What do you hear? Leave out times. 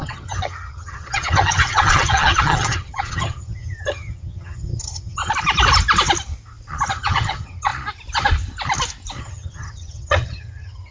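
African wild dogs calling with short, high, rising and falling chirps.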